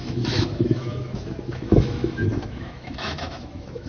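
Stage noise between pieces: rustling and shuffling as band members move and handle their things, with a single knock about halfway through.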